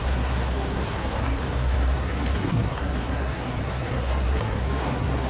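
Motorboat running with a steady low rumble and water and wind noise, and one sharp thump about halfway through.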